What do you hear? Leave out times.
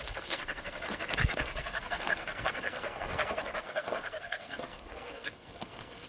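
Dog panting, with a few brief rustles and clicks in dry brush.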